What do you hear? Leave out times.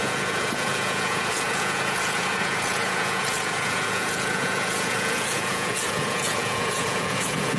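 An engine running steadily at idle under the whole stretch.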